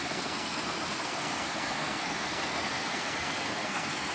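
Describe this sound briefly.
Small waterfall pouring into a rock pool: a steady rush and splash of falling water.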